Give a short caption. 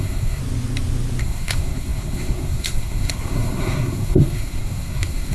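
Small irregular clicks and light scrapes of an iPod Mini's parts being handled and pressed into its aluminium housing.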